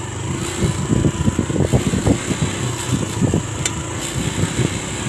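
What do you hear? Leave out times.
Trail motorcycle engine running at low speed on a rough dirt track, with frequent irregular knocks and jolts from the bumps.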